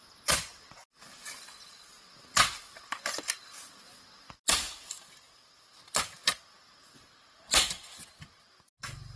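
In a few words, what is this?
knocking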